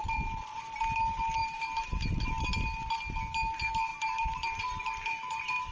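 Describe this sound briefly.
A large herd of goats on the move, with their bells ringing steadily and clinking.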